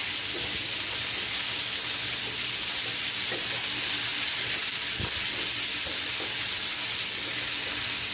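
Eggplant wedges sizzling steadily in hot oil and spice paste in a nonstick pan while a wooden spatula stirs them, with a few light scrapes of the spatula.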